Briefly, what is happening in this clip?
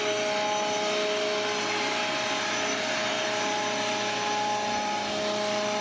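The crane machinery of a giant grab dredger runs with a steady whine of several held tones while the grab bucket is held aloft and turned.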